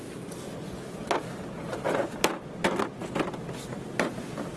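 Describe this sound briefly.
Steel parts of a disc brake caliper piston spreader tool clinking and tapping together as they are handled and fitted.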